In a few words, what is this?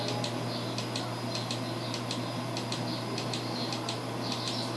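hum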